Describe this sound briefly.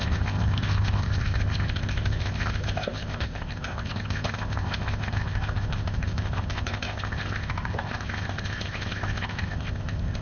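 Eggs knocked sharply on a stainless steel bowl a few times.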